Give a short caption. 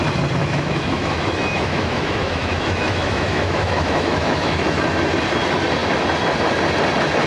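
Freight train cars, autoracks and boxcars, rolling steadily past at close range: the continuous rumble and clatter of steel wheels on the rails.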